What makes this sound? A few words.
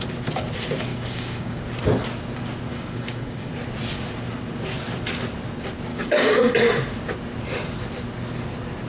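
cough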